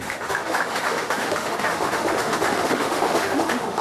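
Audience applause: many people clapping steadily, stopping near the end.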